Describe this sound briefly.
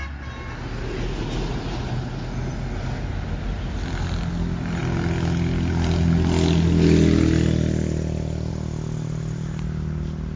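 Heavy road traffic with a steady engine rumble.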